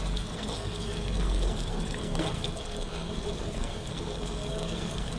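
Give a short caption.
Petrol pouring in a steady stream from a steel jerry can through a plastic funnel into a car's fuel filler.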